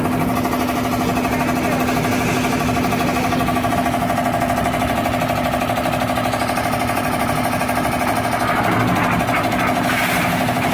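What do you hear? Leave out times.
Concrete mixer's small stationary engine running steadily under load.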